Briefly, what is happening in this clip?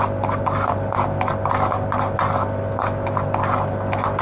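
A metal spoon stirring and scraping feed pellets in a plastic bowl: irregular clicks and scrapes in clusters. A steady low hum runs underneath.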